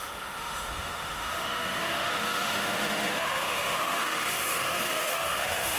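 Snowmobile engine running as the sled approaches through deep powder, growing steadily louder. The engine note breaks off briefly about halfway, then picks up again.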